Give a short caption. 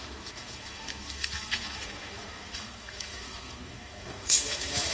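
Nylon fabric of a Vango Palermo 800 inflatable tent rustling as its plastic buckles and toggle clips are handled, with scattered light clicks.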